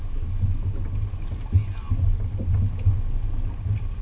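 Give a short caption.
Low rumble of a fishing boat at sea.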